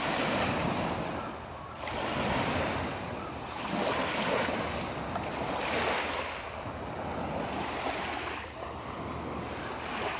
Soundscapes > Nature
37 Pearl Island Rd
small rocky beach sounds in the San Juan islands WA. I recorded this on my iphone 14, voice memo
waves, sea, small